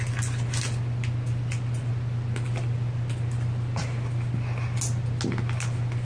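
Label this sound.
foil wrapper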